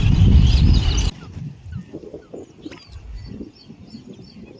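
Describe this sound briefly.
Wind buffeting the microphone.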